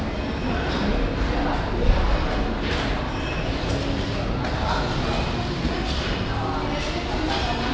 Eckernförder Str., Kiel, Deutschland - Bakery café in a supermarket
Café of a bakery shop inside a supermarket, chatting and walking people, clattering dishes, beeps from the cash registers and Muzak, from the acoustic point of view not a place to feel comfortable; Binaural recording, Zoom F4 recorder, Soundman OKM II Klassik microphone
Kiel, Germany, 11 September 2017, 14:00